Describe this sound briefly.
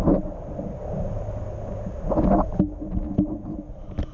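Water slide run ending.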